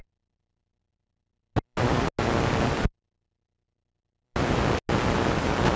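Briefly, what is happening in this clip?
Videotape playback static from a blank or damaged stretch of tape.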